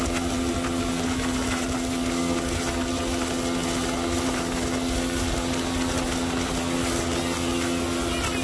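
A 19-foot Robalo's outboard motor running steadily at speed, a constant engine drone under the rushing wash and spray of the wake off the hull.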